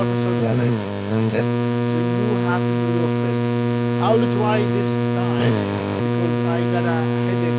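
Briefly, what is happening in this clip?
Steady electrical mains hum in the recording's audio chain, with faint scattered background sounds over it.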